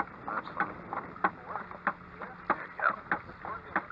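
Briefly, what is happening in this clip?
Boat thumper's rubber mallet knocking on the hull.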